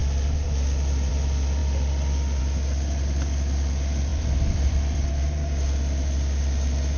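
Compact excavator's diesel engine running steadily under load with a constant low hum, as the machine pushes against a tree.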